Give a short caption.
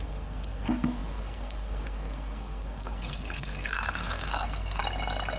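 Hot water poured from an electric kettle into the lower glass chamber of a siphon coffee maker.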